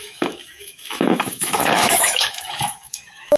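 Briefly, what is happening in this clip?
Rubber balloons squeaking and squealing as bare feet press and rub on them, in several bursts, with silver anklet bells jingling.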